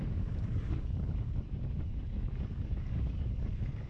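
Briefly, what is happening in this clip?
Wind buffeting a bike-mounted action camera's microphone at about 40 km/h, a heavy low rumble, with mountain bike tyres crunching and rattling over loose gravel.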